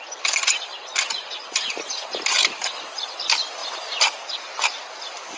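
Long-handled garden hoe chopping and scraping into soil in a steady series of short strikes, roughly one every two-thirds of a second.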